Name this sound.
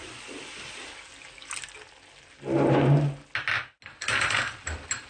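frying food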